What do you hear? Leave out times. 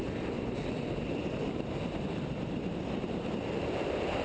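Car lapping a race circuit at speed, heard from a camera mounted on the car: a loud, steady mix of engine, wind and road noise with no clear engine note.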